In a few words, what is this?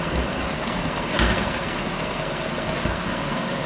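cooking pot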